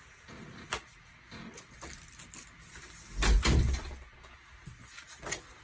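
Paper planner pages being handled, slid and lifted on a hard tabletop: a sharp click about a second in, and a louder thump with a paper rustle about three and a half seconds in, then a few soft taps.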